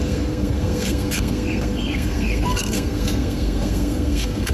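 A large flat hoof knife paring horn from a donkey's hoof, giving a few short sharp crunching clicks, the strongest near the end, over a steady low hum. A few faint bird chirps come in the middle.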